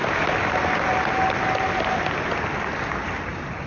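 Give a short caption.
Audience applauding in a large hall, with a few sharp claps close by standing out.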